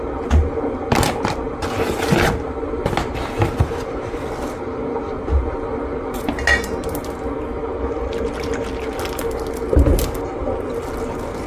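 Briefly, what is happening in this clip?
Buckwheat-flour batter being mixed with a spoon in a stainless steel bowl: scattered knocks of the spoon on the bowl, three of which ring out as clinks, over a steady hum.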